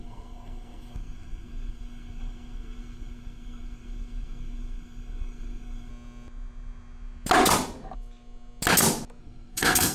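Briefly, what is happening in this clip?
Pneumatic nail gun firing nails into eastern red cedar boards.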